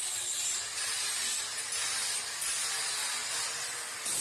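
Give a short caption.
Angle grinder with a flap disc sanding down a weld bead on steel gate tubing. It runs in two long spells.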